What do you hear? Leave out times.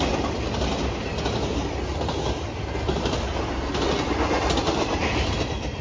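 Freight train of covered hopper cars rolling past, the steel wheels clacking rhythmically over the rail joints.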